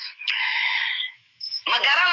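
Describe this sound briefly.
A person's voice talking in short phrases, thin and band-limited as through a phone line.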